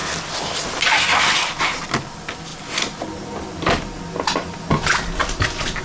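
A sheet of Bristol comic art board rustling as it is handled over a flatbed scanner, followed by scattered light clicks and taps.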